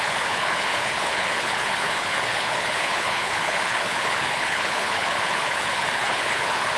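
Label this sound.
noise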